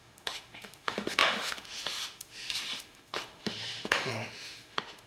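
A utensil stirring thick waffle batter in a bowl, with repeated clicks and taps against the bowl and short scraping swells.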